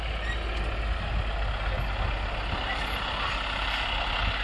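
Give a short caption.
Jelcz M101I Salus city bus driving up and passing close by, its diesel engine rumbling loudly as it goes by.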